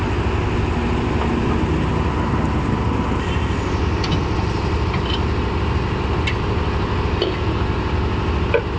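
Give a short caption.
Steady engine and road-traffic noise, with a few sharp metallic clinks of steel utensils, two of them ringing briefly.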